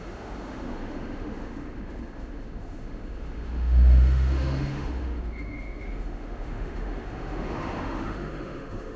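A car going past close by on a street: a low engine rumble swells sharply about four seconds in, then a wider rushing tyre-and-engine sound rises near the end as a car moves past.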